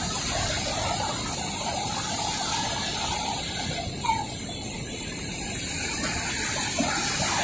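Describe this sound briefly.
Small sea waves breaking and washing up on a sandy beach.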